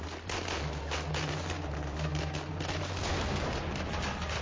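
Battlefield gunfire: rapid, overlapping shots from several rifles and automatic weapons in a sustained firefight, over a steady low drone.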